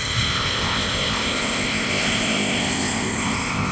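Electric motor and propeller of a HobbyKing Boeing P-26 Peashooter RC foam model plane whirring as it comes in low on a landing approach, slowly growing louder, its pitch bending slightly as it passes.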